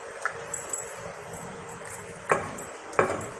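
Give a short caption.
A small dog licking a ceramic plate clean.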